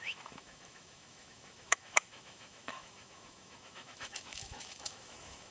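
Border collie panting, with two sharp clicks in quick succession about one and a half seconds in and a few lighter ticks later on.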